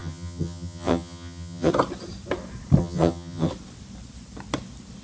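Scattered, irregular clicks and light knocks from hands working at a Brother ST371HD sewing machine, turning the thread tension dial up from 3.5 to 4 and shifting the knit fabric.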